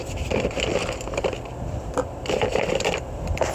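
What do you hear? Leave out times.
Small plastic paint bottles clattering and knocking together as a hand rummages through a clear plastic storage tub, in irregular bursts of clicks and rattles.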